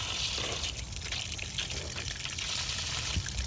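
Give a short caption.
Water running from an outdoor faucet into a plastic bin of compost, splashing onto the soil and pine needles.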